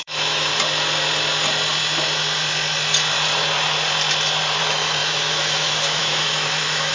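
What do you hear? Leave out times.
Husqvarna K1270 two-stroke rail cutter running steadily at high speed, its abrasive disc grinding through a steel rail.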